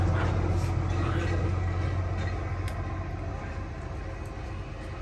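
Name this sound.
vehicle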